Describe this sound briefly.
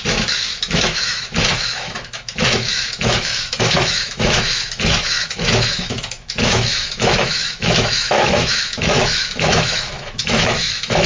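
Toro two-stroke string trimmer being pull-started again and again.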